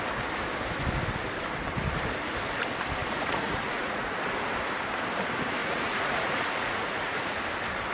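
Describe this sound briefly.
Small sea waves washing over a shallow sandy, rocky shore: a steady hiss of moving water, with wind buffeting the microphone in low, uneven rumbles.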